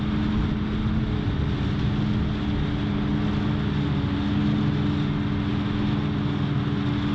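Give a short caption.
New Holland FR9060 self-propelled forage harvester chopping maize at full work, its engine and chopper running with a loud, steady hum of several held tones.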